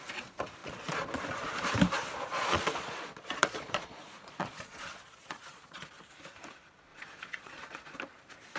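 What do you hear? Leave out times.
Cardboard software boxes, paper manuals and packaging being handled: rustling and crinkling with scattered taps and knocks.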